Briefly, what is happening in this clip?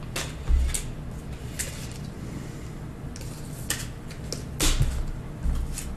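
Trading cards being handled at a table.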